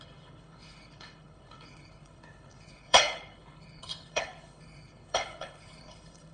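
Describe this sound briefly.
Metal serving utensil scraping and clinking against a glass baking dish and a china plate as a baked fish is slid out onto the plate: a handful of sharp scrapes and clinks.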